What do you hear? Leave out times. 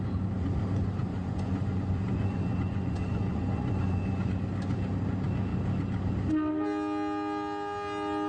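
CC201 diesel-electric locomotive running with a steady low engine drone and a few sharp clicks.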